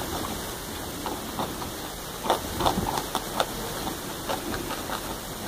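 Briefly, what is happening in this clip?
Guinea pigs chewing lettuce leaves: faint, irregular crunching bites.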